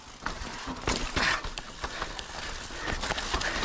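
Mountain bike riding down a rough dirt trail: steady tyre noise with frequent knocks and rattles from the bike, a little louder from about a second in.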